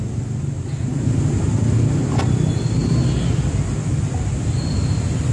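Steady low rumble of background noise, with a faint click about two seconds in.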